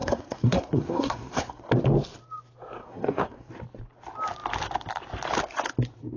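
Shrink wrap torn off a cardboard trading-card box, then the box lid opened and the foil packs inside handled: irregular crinkling, rustling and light knocks throughout.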